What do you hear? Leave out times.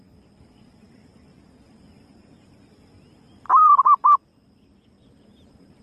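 Zebra dove (perkutut) cooing.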